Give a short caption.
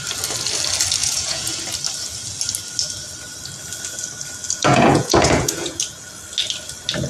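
Kitchen work sounds.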